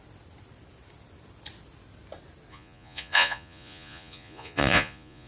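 A bead caterpillar toy being lifted off slime with a plastic spatula, knocking against a glass tray and then set down on a hard table: two short clattering knocks about a second and a half apart, the second the louder, with a few faint ticks before them.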